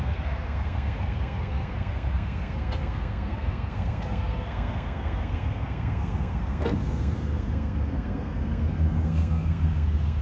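Steady outdoor rumble of road traffic with wind on the microphone, growing a little louder near the end, and a single short click about two-thirds through.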